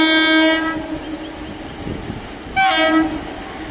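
Horn of an approaching EMU local train: a long blast that stops about half a second in, then a second short blast about two and a half seconds in.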